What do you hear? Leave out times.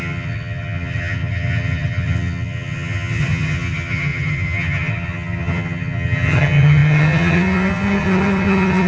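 Motorcycle engine running hard, heard from on board the bike. Its pitch climbs and falls repeatedly as the rider accelerates out of corners and backs off into them, over a steady rush of wind.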